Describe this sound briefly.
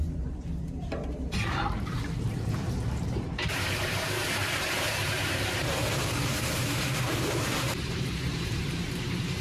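Hissing of cooking in a large pot, like oil frying and liquid being poured, in a series of short cuts that start and stop abruptly, over a steady low hum.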